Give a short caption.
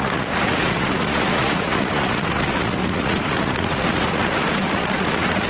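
Motors and propellers of a DJI Flame Wheel F550 hexacopter running steadily in flight, a droning hum that wavers slightly in pitch, heard through heavy wind noise on the onboard camera's microphone.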